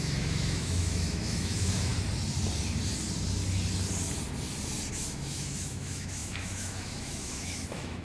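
A hand rubbing and wiping across the glass of an interactive smart board to erase writing, in repeated strokes that stop about seven and a half seconds in, over a low steady hum.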